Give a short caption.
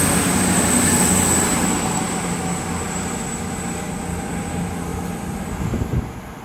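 Two coupled CrossCountry diesel train units moving through the station: a steady engine hum with a thin high whine above it. The whine lifts slightly early on, holds.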